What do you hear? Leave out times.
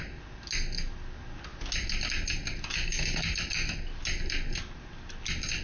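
Typing on a computer keyboard.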